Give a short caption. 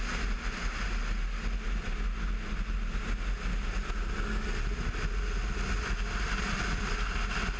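Wind rushing over the microphone of a Kawasaki Versys 650 motorcycle riding at road speed, with the bike's parallel-twin engine running underneath.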